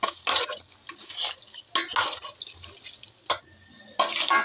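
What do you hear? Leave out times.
Spoon stirring and scraping raw spiced chicken in a pot, with short clinks and knocks against the pot.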